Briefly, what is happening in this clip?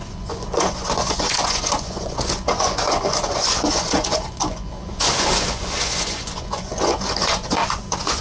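Cellophane shrink wrap crinkling and tearing while cardboard trading-card boxes are handled, in irregular bursts of rustling with sharp clicks and knocks.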